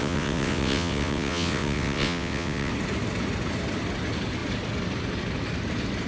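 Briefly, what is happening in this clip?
Pakistan Railways passenger train departing behind a Hitachi PHA-20 diesel-electric locomotive, rolling past with steady running noise and scattered sharp clicks from the wheels and rail joints.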